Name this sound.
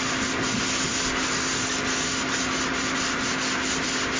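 hand rubbing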